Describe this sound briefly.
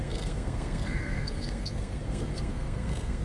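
Kitten purring steadily while being petted.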